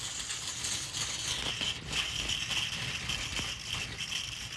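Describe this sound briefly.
Loaded wire-basket shopping cart being pushed over pavement: a continuous rolling rumble from its wheels, with the metal basket rattling and clicking over bumps.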